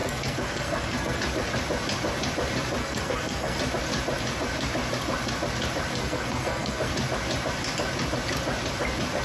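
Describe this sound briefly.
Kenmore Ultra Fabric Care top-loading washing machine with a KitchenAid Dual Action Agitator running steadily: a constant low motor hum under a busy wash of noise scattered with many small ticks.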